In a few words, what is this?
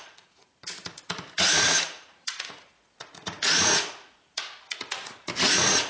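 power screwdriver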